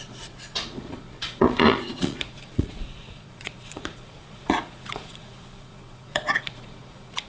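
Irregular knocks and clatter of kitchen utensils and dishes on a table while pie crust is rolled out and handled, loudest about one and a half seconds in, over a low steady hum.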